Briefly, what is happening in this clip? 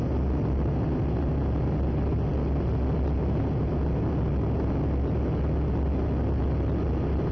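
Cabin drone of an ATR 42-300's twin turboprop engines and propellers on approach, loud and steady.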